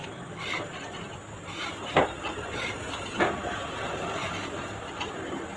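Hand reamer being turned through freshly fitted bushes in a Mahindra 575 DI tractor front axle, with metal scraping as it cuts. Two sharp clicks stand out about a second apart near the middle.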